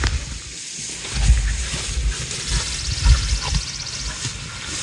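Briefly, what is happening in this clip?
Wind rumbling on the microphone, with faint rustling and scattered ticks from people walking through tall grass.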